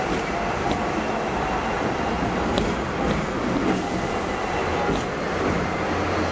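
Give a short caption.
Hong Kong double-decker electric tram running along its street track, heard from on board: a steady rumble of the car on the rails with scattered small clicks.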